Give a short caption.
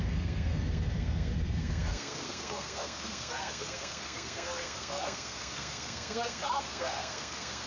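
Loud, steady low rumble of a swollen, rushing flooded river.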